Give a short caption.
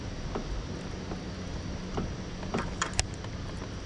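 Steady outdoor hiss.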